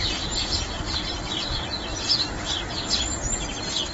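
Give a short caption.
Small birds chirping steadily in the background, with faint rustling and creasing of paper as an origami airplane is folded by hand.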